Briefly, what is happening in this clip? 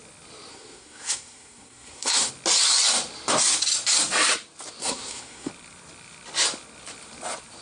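Body filler being spread with a hand spreader over a sanded metal wheel arch: a series of short scraping strokes.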